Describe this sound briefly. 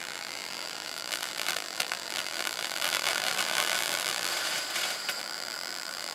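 A butane torch lit with a sharp click.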